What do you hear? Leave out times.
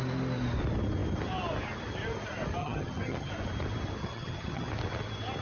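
Supercharged mini jet boat engine running and revving on a river.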